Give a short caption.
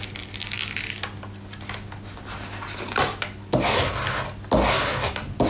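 Paper rustling as the protective release sheet on a diamond-painting canvas is lifted and smoothed.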